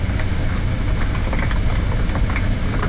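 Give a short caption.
Scattered computer keyboard keystrokes and mouse clicks over a steady low hum.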